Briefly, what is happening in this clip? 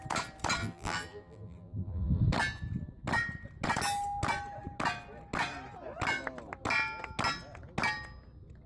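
Rapid gunfire at steel targets, each hit ringing out with a clear metallic tone. The shots come in four quick volleys with short pauses between them, as the shooters change guns.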